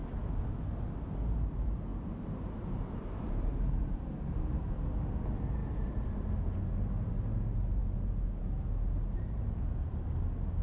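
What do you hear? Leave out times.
Steady city street traffic noise, with motor vehicles running by.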